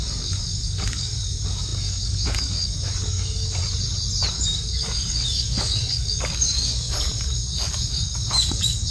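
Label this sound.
insects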